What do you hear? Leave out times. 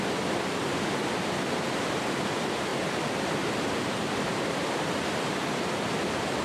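Small mountain waterfall pouring over rocks into a churning pool: a steady, unbroken rush of falling water.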